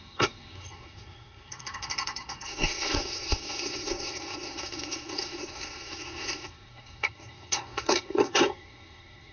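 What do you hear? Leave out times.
Stick (arc) welding.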